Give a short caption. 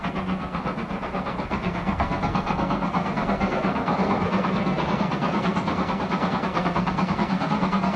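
Steam locomotive working hard under full steam, its chimney exhaust beating in a regular rhythm.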